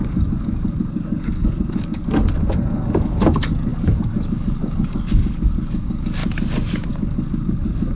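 Boat motor running at low speed, a steady low hum with a few faint clicks over it.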